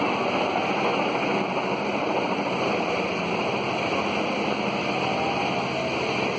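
Helicopter flying low overhead, a loud, steady rotor and engine noise.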